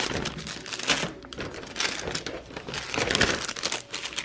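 Crinkly packaging rustling and crinkling irregularly as a wrapped item is handled and opened.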